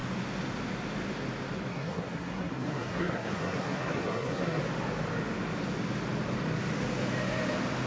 Southbank, London, UK - Under Blackfriars Bridge
Recorded with a pair of DPA4060s and a Marantz PMD661.
30 August 2016, 18:30